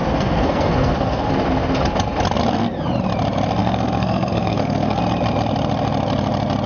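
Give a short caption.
A competition pulling vehicle's engine runs hard at high revs, loud and steady.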